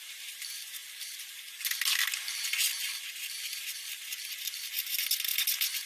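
Marker pens scratching across paper in quick, irregular short strokes, starting about one and a half seconds in after a faint hiss.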